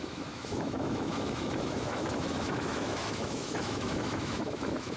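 Wind buffeting the microphone of a moving motorcycle, over the bike's running engine and road noise.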